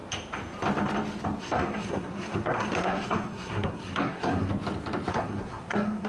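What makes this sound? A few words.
socket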